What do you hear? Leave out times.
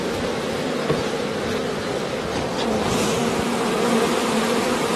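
A captured swarm of honeybees buzzing steadily while being hived into a new box of frames.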